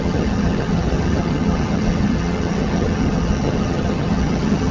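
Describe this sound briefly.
Steady drone of a parked Boeing 787-9 and its ramp equipment waiting for pushback, a low hum with a faint thin whine held at one level throughout.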